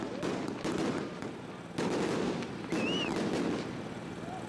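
A 100-shot consumer fireworks cake firing: a quick series of launch pops and bursts, the loudest shots coming about one and a half and two and a half seconds in.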